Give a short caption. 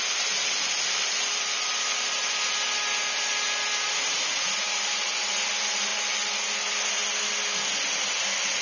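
CNC wood router running steadily, its 90-degree V-bit engraving letters into a cedar fence board. There is a steady high whine over the hiss of the cutting.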